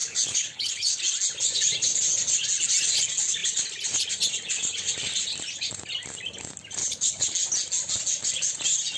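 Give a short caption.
A flock of budgerigars chattering and chirping without pause, many birds' calls overlapping into a dense warbling.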